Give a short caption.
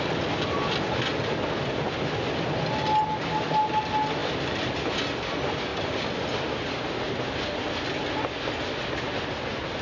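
Durango and Silverton narrow-gauge train rolling along the track, wheels clicking over the rail joints with a steady rumble.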